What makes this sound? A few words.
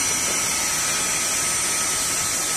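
power tool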